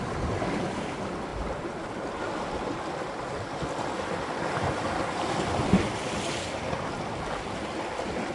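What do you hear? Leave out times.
Sea waves surging onto a rocky shore and washing back, swelling and easing in several surges.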